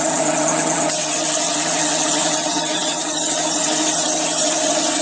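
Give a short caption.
Gravity-feed spray gun hissing as it sprays primer, the hiss cutting out briefly several times when the trigger is let off, over a steady motor hum.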